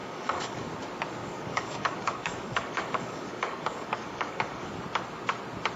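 Chalk tapping and clicking against a chalkboard while writing: a string of sharp, irregular taps, about three a second, over faint room noise.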